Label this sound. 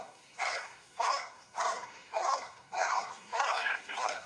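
dog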